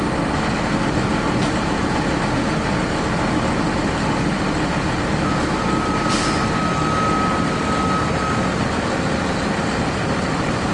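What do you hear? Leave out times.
1999 Nova Bus RTS's Cummins ISC inline-six diesel, heard from the rear seats inside the bus while it runs in service.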